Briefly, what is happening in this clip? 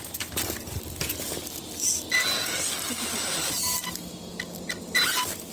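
Axial Ryft RBX10 RC rock bouncer's electric drive motor whining as it revs up and down in repeated bursts, with the tyres spinning and scrabbling over rock and loose dirt on a steep climb.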